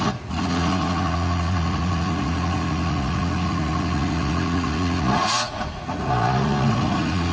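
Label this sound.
car engine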